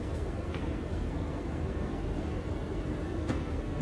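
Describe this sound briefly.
Steady hum and hiss of a busy restaurant dining room, with faint voices in the background and a few light clicks of utensils and dishes at the table.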